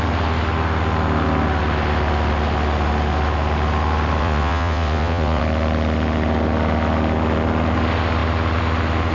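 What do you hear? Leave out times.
Paramotor engine and propeller running steadily in flight, a constant low drone with rushing air over it.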